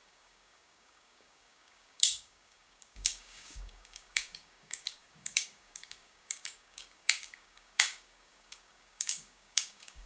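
Irregular sharp clicks and crinkles of hands handling a Shimano Chronarch 51E baitcasting reel and a small plastic bag of spare parts. The first loud click comes about two seconds in, followed by a dozen or so more at uneven intervals.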